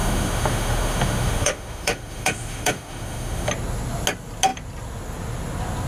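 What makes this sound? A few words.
hammer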